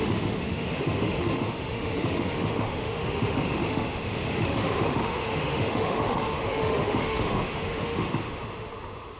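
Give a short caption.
Electric-hauled passenger express train passing at speed close by: a continuous rumble with rapid clattering of wheels over the rails.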